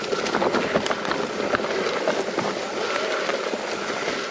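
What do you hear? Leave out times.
Mountain bike riding down a rough trail: tyres rolling over dirt and stones, with a steady clatter of small knocks and rattles from the bike.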